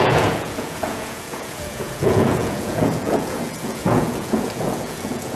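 Thunder rolling over steady rain, with three loud rolls coming a second or two apart and a sharp crack just after the last.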